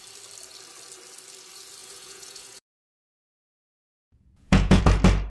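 Water running from a bathroom tap into the sink, a steady hiss that cuts off abruptly about two and a half seconds in. After a moment of silence, a rapid series of about five loud knocks comes near the end.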